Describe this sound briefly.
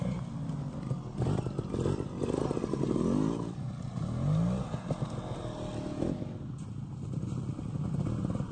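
Trials motorcycle engines running at low revs as the bikes pick their way over rough ground.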